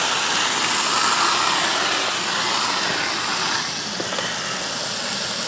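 Water from a garden hose running steadily into a bucket of perlite, a loud rushing hiss as the perlite is rinsed of its white dust.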